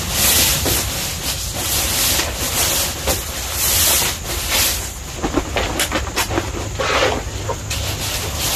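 Rustling of fabric and nylon mesh as a poncho liner is handled and pushed around inside a bed net on a cot. There are a few short sharp ticks and squeaks in the second half.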